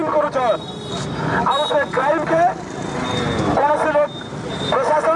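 Speech: a man speaking into a hand-held microphone.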